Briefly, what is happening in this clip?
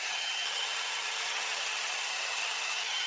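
Drybar Double Shot Oval blow-dryer brush running on a steady setting: a loud rush of air with a constant motor hum and a thin high whine.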